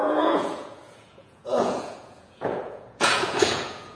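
A weightlifter's strained grunt trails off as he stands out of a heavy barbell back squat, followed by sharp, heavy breaths. A little past halfway the loaded barbell clanks twice into the steel J-hooks of a Rogue squat rack as it is racked, with a brief metallic ring.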